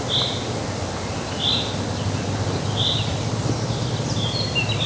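A bird repeats a short, high note about once every second and a half. Near the end, quick twittering chirps join in. Under it runs a faint, steady low rumble.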